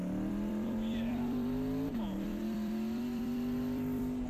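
Hennessey twin-turbo 6.2-litre LT2 V8 of a 2020 C8 Corvette accelerating hard under full throttle. Its pitch climbs, drops sharply at an upshift about two seconds in, then climbs again.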